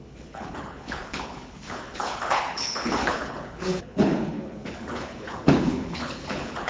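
Table tennis rally: the ball clicking off the paddles and bouncing on the table in an irregular run of sharp knocks, with two harder hits about four and five seconds in.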